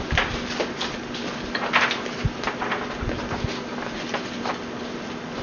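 Close-up chewing of a breaded fried chicken finger: a bite near the start, then scattered small crunches and wet mouth clicks.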